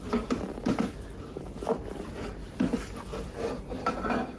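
Wooden spatula scraping raw minced meat off a ceramic plate into a Thermomix bowl: a handful of short, irregular scrapes and soft knocks.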